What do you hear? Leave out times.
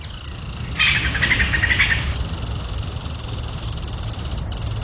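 Outdoor nature ambience with birds chirping over a steady background that has a low rumble and a high steady hiss.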